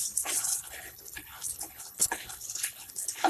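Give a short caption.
Chopped walnuts frying in hot ghee in a non-stick kadhai, stirred with a spatula.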